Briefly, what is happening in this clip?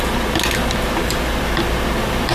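Scattered small clicks and taps of a screwdriver bit and hard plastic as screws are turned out of a toy quadcopter's leg.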